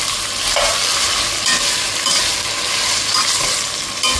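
Metal slotted spoon stirring chopped vegetables frying in oil in a stainless steel pressure cooker: a faint, steady sizzle with several sharp clinks of the spoon against the pot.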